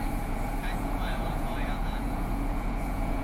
Taipei, Taiwan - Take the MRT
Taipei City, Taiwan, 7 December 2012